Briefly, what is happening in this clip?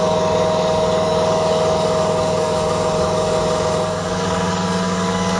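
Small electric motor running, spinning a magnet disc beneath a ring of copper coils, with a steady hum and whine.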